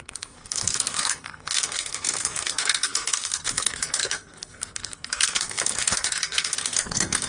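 Ratcheting, rattling clicks in three runs with short pauses between them as a toy-theatre stage curtain is wound down.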